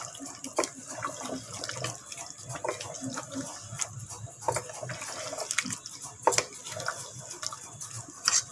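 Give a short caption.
Thick chicken curry gravy with cream simmering in a pot on the stove, bubbling with irregular soft pops and plops.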